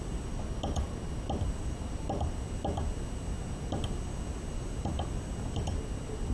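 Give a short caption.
Small tactile pushbuttons on a breadboard being pressed: about ten short, sharp clicks, unevenly spaced, some in quick pairs.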